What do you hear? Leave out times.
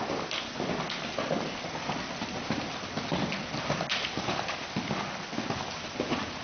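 Horse cantering on soft indoor-arena footing: a steady, rolling run of dull hoofbeats.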